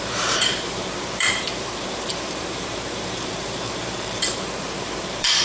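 A metal fork clinks once against a dessert plate about a second in, with a couple of fainter ticks later, over quiet room tone. Near the end a woman hums "mmm" in approval as she tastes.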